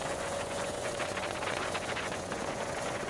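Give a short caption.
Onboard sound of a racing kart's 125cc two-stroke TaG engine at racing speed. Its pitch climbs down each straight and falls back for the corners.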